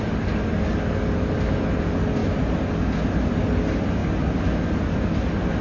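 Concrete mixer truck's diesel engine running steadily behind the bench, a loud continuous rumble with a faint steady hum.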